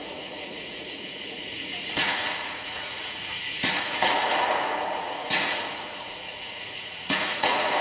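Aerial fireworks bursting: about six sharp bangs, two of them close pairs, each fading out over a second or so.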